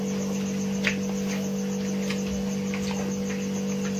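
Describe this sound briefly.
Steady electrical hum with a faint, evenly pulsing high cricket chirp behind it. A few soft mouth and eating sounds from chewing by hand.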